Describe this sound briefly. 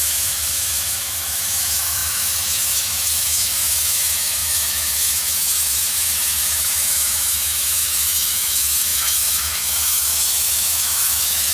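Doff superheated steam cleaning lance spraying steam onto patio paving slabs as a steady, loud hiss, with a steady low hum underneath. It is the sound of black spots being stripped off the slabs by high-temperature steam, with no chemicals.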